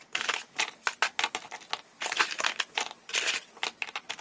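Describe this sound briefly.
Small plastic pots of gel polish clicking and knocking against one another as they are set down one after another into a padded kit bag: a rapid, irregular run of light clicks.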